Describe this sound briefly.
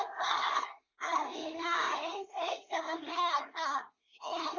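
A class of young children reciting the Pledge of Allegiance together in unison, a chorus of voices speaking in phrases with short breaks between them.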